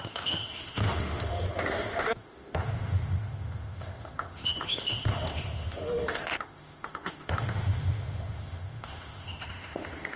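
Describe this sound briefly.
Table tennis rallies: the plastic ball clicking sharply off the paddles and table in quick runs of strikes. After each of the first two rallies comes a player's loud shout.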